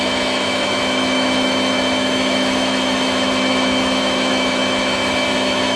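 Bosch electric meat grinder's motor running steadily with an even hum, forcing seasoned pork mince through a sausage-stuffing horn into the casing.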